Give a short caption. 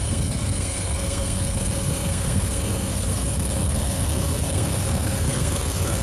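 Cessna Caravan's single turboprop engine at takeoff power, heard from aboard.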